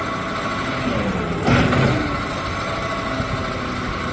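Small 1.5-ton wheel loader's diesel engine running steadily while the hydraulic boom lowers the bucket. The engine note dips and rises about a second in, and a short louder rush comes about one and a half seconds in.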